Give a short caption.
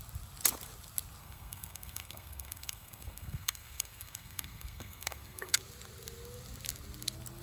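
Small wood fire crackling: irregular sharp snaps and pops over a steady low rumble.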